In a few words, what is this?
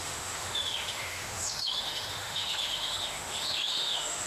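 bird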